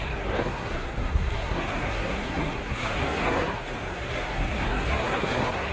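Choppy lake water washing onto the shore in a strong wind, with wind gusting over the microphone.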